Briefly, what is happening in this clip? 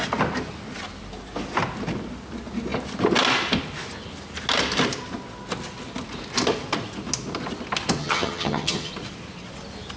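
Irregular plastic clicks and knocks as a car's radiator fan shroud is unlatched and worked loose by hand.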